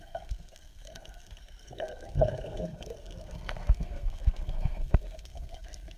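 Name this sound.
water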